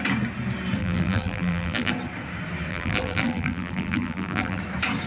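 Heavy diesel engine running steadily, with irregular sharp knocks and clanks scattered through it.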